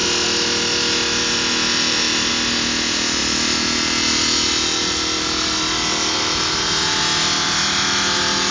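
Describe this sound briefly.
A machine motor running steadily.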